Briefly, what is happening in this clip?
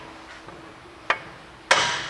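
Hammer blows on the threaded end of a Saab 9-5's CV axle, driving it out of the wheel hub: four separate strikes.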